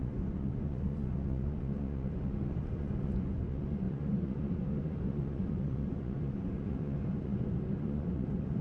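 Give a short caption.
Car driving at a steady speed: a steady low rumble of tyre and engine noise.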